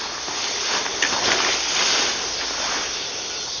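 Footsteps through tall dry grass, the stems rustling against legs with a soft hissing swish that swells in the middle and fades.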